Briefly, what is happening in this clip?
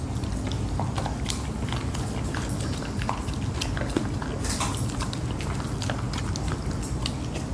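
Siberian husky puppy eating raw ground meat from a stainless steel bowl: wet chewing and licking with many small clicks and ticks.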